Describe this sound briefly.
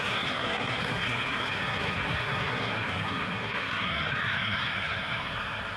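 Model trains running over the layout's track, a steady rumble of wheels and motors.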